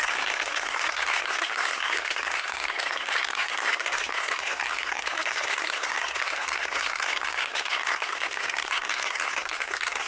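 Crowd applauding: steady, dense clapping.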